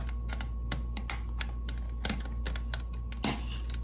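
Irregular light plastic clicks and taps of Snap Circuits parts and jumper-wire snap connectors being handled on the plastic base grid, the sharpest about three and a half seconds in.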